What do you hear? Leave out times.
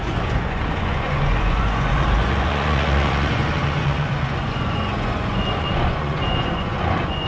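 Diesel engine of a tractor-trailer truck running steadily while the rig reverses.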